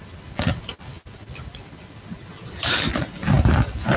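Computer keyboard typing: a single keystroke about half a second in, then a quick run of key clicks from about two and a half seconds in.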